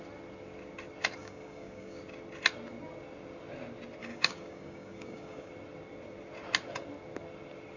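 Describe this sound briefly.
Small knife shaving a lump of palm sugar over a stone mortar.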